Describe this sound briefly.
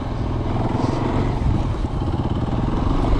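Kawasaki KLR250 single-cylinder four-stroke dirt bike riding along.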